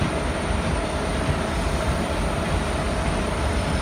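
Passenger train running along the track, a steady rumble of wheels on rails with a faint steady whine.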